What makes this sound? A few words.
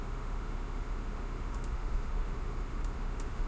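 computer mouse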